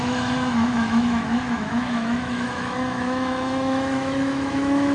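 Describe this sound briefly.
Pulling vehicle's engine at full throttle during a pull.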